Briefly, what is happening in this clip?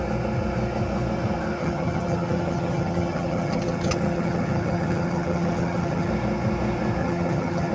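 Steady mechanical drone that holds even throughout, with a few faint clicks.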